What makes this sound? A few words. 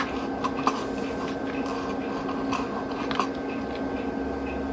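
computer mouse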